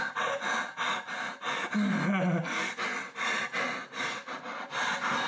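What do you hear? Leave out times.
Horror soundtrack of breathy gasps and pants over a fast clicking pulse.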